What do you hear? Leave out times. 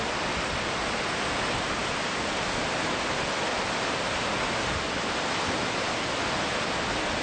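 Silt-laden mountain river in flood, its turbulent water rushing past in a steady, loud roar.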